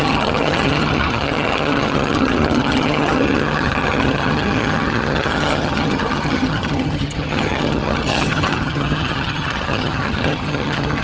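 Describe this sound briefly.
Orbea Rallon full-suspension mountain bike rolling along a rutted dirt track, with steady tyre and ride noise, wind on the microphone, and a few sharp knocks and rattles from the bike over bumps.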